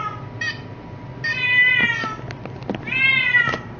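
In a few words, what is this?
cat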